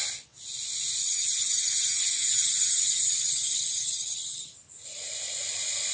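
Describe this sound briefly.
A snake hissing defensively.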